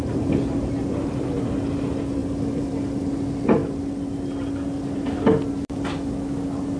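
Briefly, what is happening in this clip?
Rumble of an MBTA Orange Line subway car rolling along a station platform, heard from inside, with a steady hum.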